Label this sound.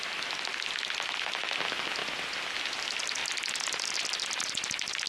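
bat echolocation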